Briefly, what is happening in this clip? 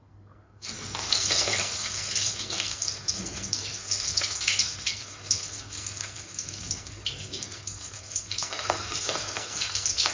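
Potato and poha cutlets sizzling and spattering in hot oil in a steel kadai.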